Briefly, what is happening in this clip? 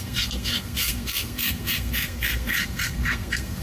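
Parker 24C open-comb safety razor with a Feather blade scraping through lathered stubble on the upper lip.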